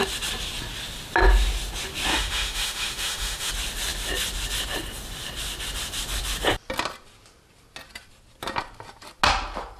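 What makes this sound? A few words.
hammer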